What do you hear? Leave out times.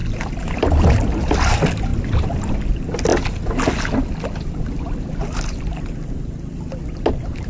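Irregular knocks and thumps on a small outrigger fishing boat as a fisherman handles his line, over a steady wash of wind and sea.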